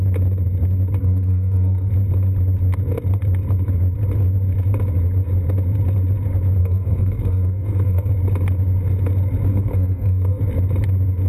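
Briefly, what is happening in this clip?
Steady low rumble of road vibration and wind picked up by a GoPro Hero 2 on a moving bicycle's seat post, with faint scattered ticks from the bike.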